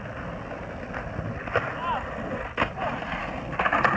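Skateboard wheels rolling on concrete with a steady rumble, broken by two sharp clacks of the board.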